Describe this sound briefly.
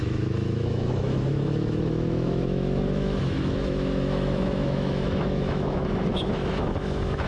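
Motorcycle engine running on the move.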